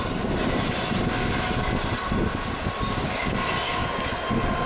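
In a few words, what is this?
diesel locomotive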